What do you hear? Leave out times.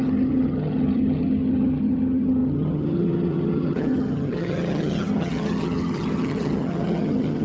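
Can-Am Renegade XMR 1000R's Rotax V-twin engine with an MPP exhaust, heard from the rider's seat. It runs at a steady cruise.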